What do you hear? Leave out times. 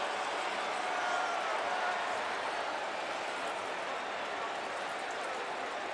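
Steady noise from a large stadium crowd at a football game.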